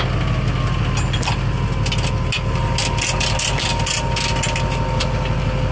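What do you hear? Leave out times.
Vehicle engine idling steadily.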